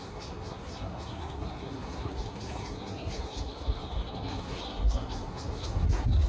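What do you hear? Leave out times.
Small songbirds singing, with rapid runs of short high chirps and trills.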